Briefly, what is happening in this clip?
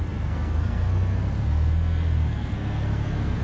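Steady low engine rumble of a car, with an even hiss of road or traffic noise over it.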